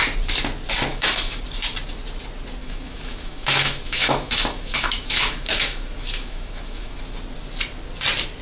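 A tarot deck being shuffled by hand: runs of quick, soft card slaps and riffles, with a pause of about two seconds after the first run.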